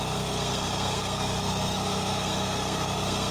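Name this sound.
cotton candy machine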